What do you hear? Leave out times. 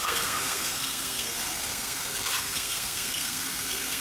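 Industrial robot arms in a car body shop, their motors whining up and down in pitch several times as they move. Underneath is a steady hiss of plant noise, with a couple of sharp clicks.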